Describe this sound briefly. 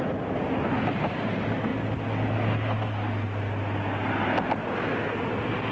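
Road traffic: cars and a van passing close at speed, a steady rush of tyre and engine noise.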